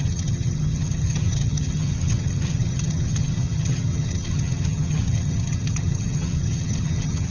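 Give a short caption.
Gas-shielded flux-cored welding arc sizzling and crackling steadily, with no break, over a continuous low hum.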